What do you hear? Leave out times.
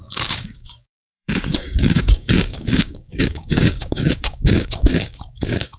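A person crunching and chewing hard, dry bread chips (7 Days Bake Rolls) close to the microphone. It comes as irregular crisp crunches.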